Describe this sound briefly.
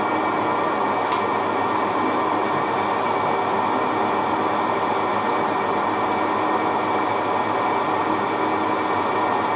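Manual lathe running steadily while a cutting tool bores the inside of a spinning nylon bearing housing.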